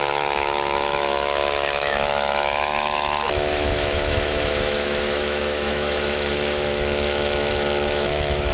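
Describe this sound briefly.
Small weed-eater-style gas outboard motor running at a steady, even pitch, fading a little as the boat pulls away. The owner suspects a faulty throttle cable is holding it to about half throttle.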